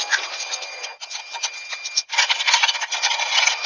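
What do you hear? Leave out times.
A stiff paper template being snipped with scissors and crinkled and rubbed as it is pressed against the car's rear wing. The snips, crinkles and rustles come irregularly throughout.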